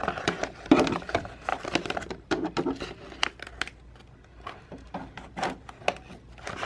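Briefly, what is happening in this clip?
A jammed sheet of label paper being pulled and worked loose from an inkjet printer's feed rollers: paper crinkling and rustling, with irregular sharp clicks and knocks.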